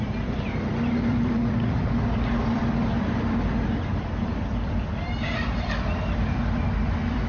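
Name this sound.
rumble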